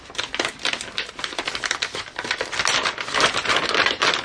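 Clear plastic parts bags crinkling and rustling as they are handled and shuffled, a dense run of sharp crackles and clicks.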